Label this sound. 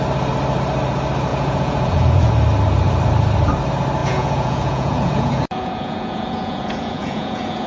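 hydraulic baler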